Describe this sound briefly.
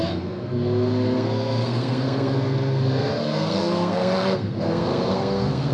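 Several demolition-derby cars' engines running and revving together, their pitches rising and falling over one another as the cars accelerate and slow in the arena.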